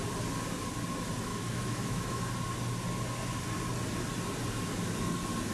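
Steady background hum and hiss with a thin, constant high tone, unchanging throughout.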